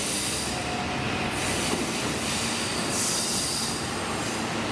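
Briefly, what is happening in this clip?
Crystal Express diesel train rolling along a station platform, its wheels squealing on the rails over the steady run of the train.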